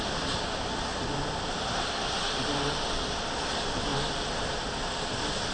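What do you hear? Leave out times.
Steady road noise inside a vehicle driving on a wet highway in rain: tyres hissing on the soaked pavement.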